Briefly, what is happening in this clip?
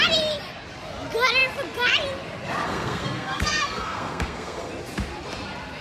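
Children's high-pitched voices calling out and squealing in a bowling alley.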